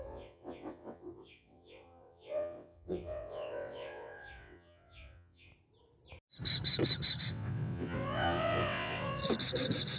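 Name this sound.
rooster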